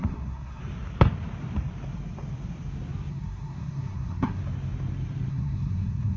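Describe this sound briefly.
Aerial fireworks bursting.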